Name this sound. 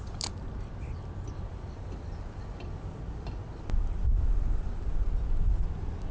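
wind noise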